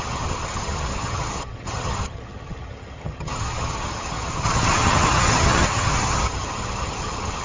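Steady hiss of an online hearing test's calibration noise, playing while its volume is being set. It changes level in steps several times, drops to much quieter for about a second near the middle, and comes back louder about two seconds later.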